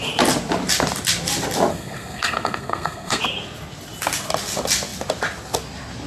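Plastic parts of a Tupperware grater container being handled: irregular light clicks and knocks of plastic on plastic and on the table, with a few sharper taps about two to three seconds in.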